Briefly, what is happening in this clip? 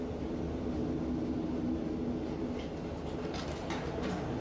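Diesel passenger train heard from on board while running along the line: a steady engine drone over wheel and track rumble.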